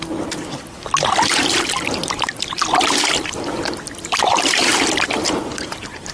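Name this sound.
pouring water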